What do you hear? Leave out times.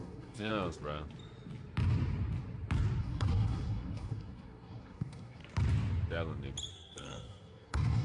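A basketball dribbled on a hardwood gym floor: irregular hard bounces, each ringing on in the echo of the large empty hall.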